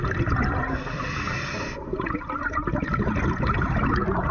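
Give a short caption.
Scuba regulator breathing underwater.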